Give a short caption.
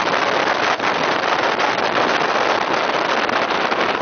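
Regional passenger train running at speed through a tunnel, heard from an open carriage window: a loud, steady rush of wheel-on-rail noise and air.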